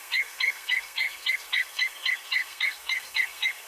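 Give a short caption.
Common redshank calling: a few short piping notes in quick groups.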